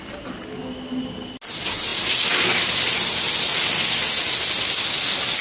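Water spraying from a hand-held hose onto a concrete floor: a steady hiss that starts abruptly about one and a half seconds in and is loudest soon after.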